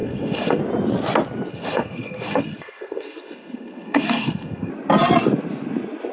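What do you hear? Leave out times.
Chef's knife slicing a red onion on a wooden cutting board.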